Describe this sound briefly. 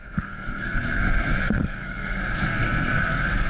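Side-by-side off-road vehicle's engine running steadily as it drives a rough dirt trail, heard from on board.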